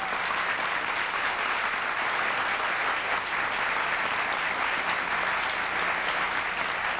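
Studio audience applauding, a dense, steady clapping that holds at an even level.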